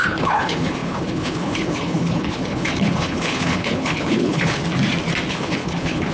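Australian Shepherd puppies playing: one gives a short high squeal that falls in pitch right at the start, then light patter and scuffling of small paws on tile and pee pads with a few soft grunts.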